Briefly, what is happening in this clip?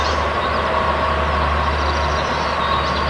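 Lockheed P-3C Orion's four Allison T56 turboprops just after touchdown.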